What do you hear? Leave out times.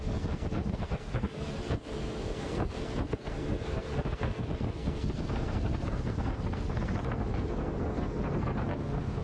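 Motorboat under way, its engine running steadily beneath heavy wind buffeting on the microphone and water rushing past the hull.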